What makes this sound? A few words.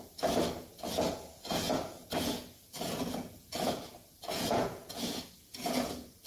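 ladle scraping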